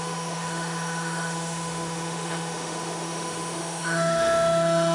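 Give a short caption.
4-axis aluminium-profile CNC machine running with a steady hum.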